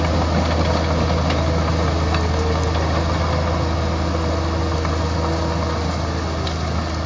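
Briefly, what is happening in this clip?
Diesel engine of a small crawler bulldozer running hard under load as it pushes over trees and brush.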